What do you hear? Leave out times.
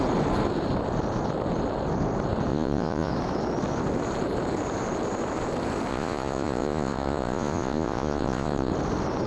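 RC flying wing in flight, heard from its onboard camera: steady wind rushing over the microphone mixed with the drone of its propeller motor.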